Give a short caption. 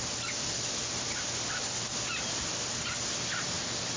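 Backyard birds chirping and calling.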